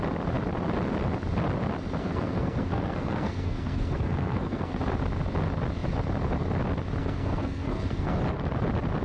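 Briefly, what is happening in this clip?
Wind buffeting the microphone of a moving vehicle, a steady low rush with an engine drone underneath.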